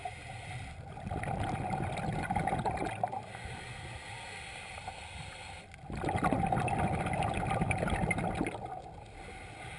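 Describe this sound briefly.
Scuba diver breathing underwater through a regulator.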